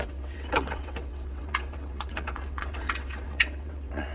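Light, irregular clicks and taps of stiff 1/4-inch plastic tubing knocking against the filter manifold and cabinet as it is worked into place by hand, a dozen or so, with the sharpest about three and a half seconds in, over a steady low hum.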